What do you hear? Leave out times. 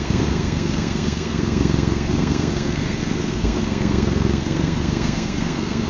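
Domestic cat purring, a low steady rumble heard close up, a sign of contentment as it dozes.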